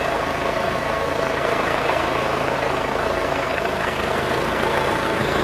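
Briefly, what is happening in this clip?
Vehicle engine idling steadily.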